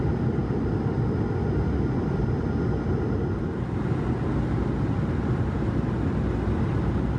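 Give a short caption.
Steady cabin roar of an Airbus A220-300 descending on approach, heard from a window seat beside the wing: airflow and its Pratt & Whitney PW1500G geared turbofan engines.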